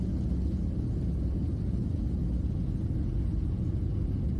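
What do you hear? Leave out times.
Inside the cabin of a Boeing jet airliner during takeoff: a steady, loud, low rumble of the jet engines at takeoff power as the plane rolls and lifts off.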